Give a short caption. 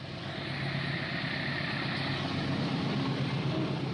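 A KAI diesel-electric locomotive sounds its multi-note horn in four short blasts as it approaches.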